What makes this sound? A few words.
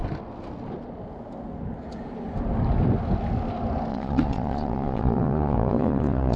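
road traffic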